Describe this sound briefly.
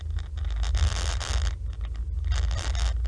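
Car driving through town streets, heard from a windscreen-mounted dashcam: a steady low road and engine rumble.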